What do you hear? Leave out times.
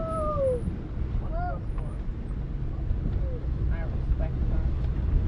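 Off-road SUV driving slowly on a dirt trail: a steady low rumble of engine and tyres on dirt.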